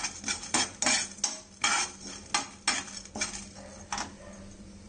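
Steel spoon scraping and knocking against a non-stick frying pan, about three strokes a second, stirring roasting chana dal, coriander seeds and cumin. The stirring stops about four seconds in.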